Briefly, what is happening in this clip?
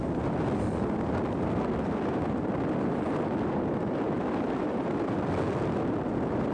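Steady wind buffeting the microphone on a catamaran under way, a continuous rushing noise.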